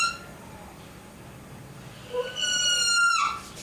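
Whiteboard marker squeaking as it draws a curve on the board: a high, steady squeal that ends just after the start, then a second squeal of about a second, starting about two and a half seconds in.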